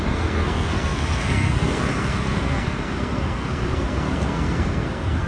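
Steady road traffic noise, a low rumble of vehicles on the street.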